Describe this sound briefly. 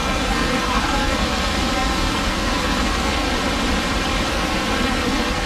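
An engine running steadily: a constant drone with an even rushing noise over it, unchanging throughout.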